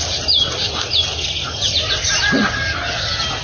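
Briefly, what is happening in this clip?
A rooster crowing several times, each crow a held call with a step in pitch. Small birds chirp briefly in between.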